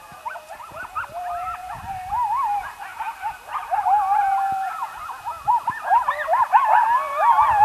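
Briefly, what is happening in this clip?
A pack of coyotes howling and yipping together, many wavering calls overlapping and gliding up and down.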